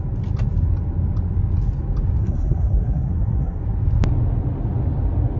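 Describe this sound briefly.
Audi SQ5's V6 engine and tyres heard from inside the cabin as the SUV accelerates normally from about 25 to 40 mph: a steady low rumble with no unusual noise from the newly fitted stiffer transmission mount insert.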